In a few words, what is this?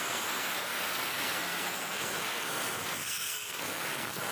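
angle grinder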